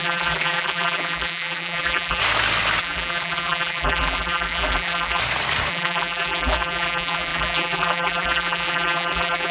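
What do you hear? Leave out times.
Hake fish pieces sizzling steadily in hot vegetable oil in a frying pan.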